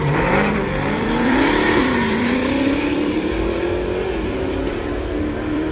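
A car launching and accelerating hard down a drag strip at full throttle. Its engine note climbs, drops back at gear shifts about two and four and a half seconds in, then rises slowly as it pulls away.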